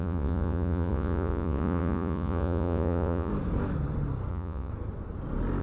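Motorcycle engine running under way, its pitch rising and falling a few times in the middle as the revs change, over a steady low rumble.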